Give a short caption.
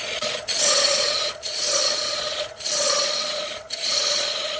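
A turning tool cutting into a wooden blank spinning on a wood lathe: a continuous rasping scrape over a steady hum.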